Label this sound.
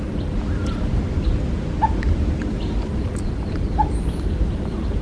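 animal squeaks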